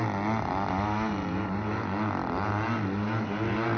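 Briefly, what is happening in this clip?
Large radio-controlled aerobatic planes' 38 cc petrol engines buzzing overhead, the pitch rising and falling continually as the planes manoeuvre and change throttle.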